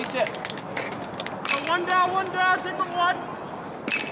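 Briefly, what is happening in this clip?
Distant shouting and calling voices of players and spectators across a baseball field, in several bursts, with sharp clicks and knocks scattered through.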